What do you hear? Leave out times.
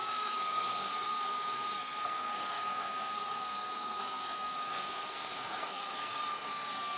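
Model jet turbine engine running steadily at about 85,700 rpm on its first test run: a steady high whine over a rushing hiss.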